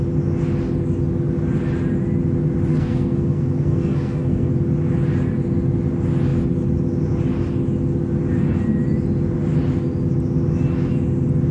Wind generators are a green face of energy production in this area otherwise dominated by huge opencast brown coal mines and associated power stations. All are owned by the company RWE AG, one of the big five European energy companies. Each wind generator has different sound. Here the transformer close to the foot of the generator hums with the wind sounds.